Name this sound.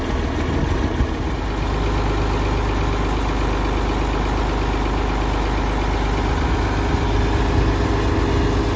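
tractor engine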